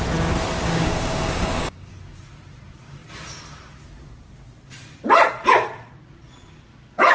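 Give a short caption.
Dachshund puppy barking at its own reflection in a mirror.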